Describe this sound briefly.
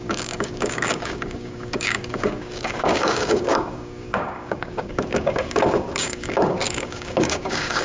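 Hand ratchet and socket clicking in short, irregular runs while unscrewing a radiator mounting bolt.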